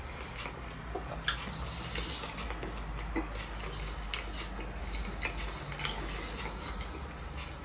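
A person chewing a mouthful of roast vegetables, quiet and close, with scattered light clicks and taps of a metal fork against the food and the cardboard takeaway box; a sharper click about five and a half seconds in.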